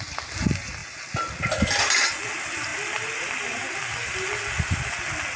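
Metal spatula stirring and knocking against an iron karahi of frying potatoes and oyster mushrooms, with a few knocks early on, then a steady frying sizzle. A short louder rush of hiss comes about two seconds in.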